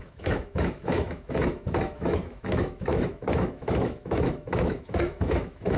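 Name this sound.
punching bag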